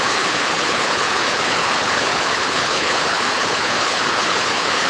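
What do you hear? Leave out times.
Heavy rain on a sheet-metal roof: a loud, steady hiss.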